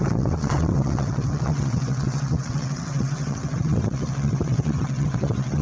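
A tugboat's diesel engines running with a steady low drone.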